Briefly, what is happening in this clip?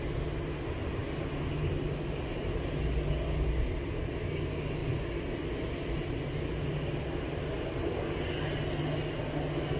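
Jet engines of a narrow-body airliner taxiing at idle thrust: a steady, continuous roar with a strong low rumble.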